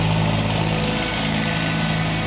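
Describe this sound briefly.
Yanmar Ke-1 compact 4x4 tractor's diesel engine running steadily as the tractor is driven.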